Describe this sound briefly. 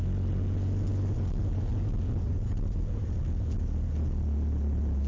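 Porsche 968's 3.0-litre four-cylinder engine running hard, heard as a loud, steady low drone with road and wind noise over it.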